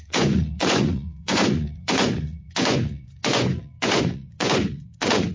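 A rifle fired in rapid single shots: about ten sharp reports, a little over half a second apart, each ringing off the concrete walls of an indoor range.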